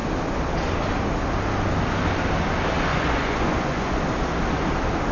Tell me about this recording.
6070 White Rock Cr. Boulder Colorado 80301: Habitat Community Park: February 1st 2:00pm. With my cat following me.